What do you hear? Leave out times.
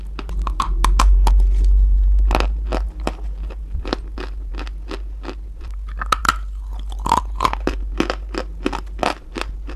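Close-miked biting and chewing of a white chalky lump: a dense, irregular run of sharp crunches and clicks over a constant low hum.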